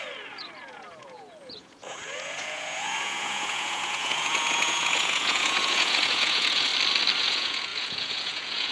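Electric motor and propeller of a small foam RC airplane: a few short whirs falling in pitch, then about one and a half seconds in it spins up with a rising pitch and runs at full throttle for the take-off roll. The sound is loudest midway as the plane passes close by and fades near the end as it moves away.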